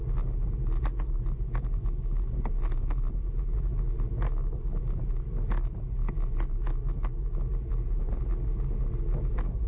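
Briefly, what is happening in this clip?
Steady wind and road rumble on a camera riding on a moving bicycle, with many irregular clicks and knocks over it.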